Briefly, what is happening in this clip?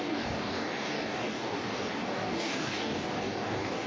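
Steady mechanical din of a potato chip production line running: the motors, rollers and conveyor belts of the potato washing and peeling machinery.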